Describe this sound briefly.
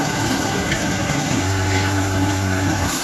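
Crankshaft grinder's abrasive wheel grinding the journals of an Alto 1000cc crankshaft under a spray of coolant: a steady whir and hiss over a motor hum. The sound shifts abruptly a few times.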